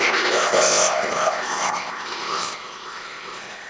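Dirt bike engine revving hard right beside the camera as it climbs the hill, its pitch rising and falling with the throttle, then fading away after about three seconds.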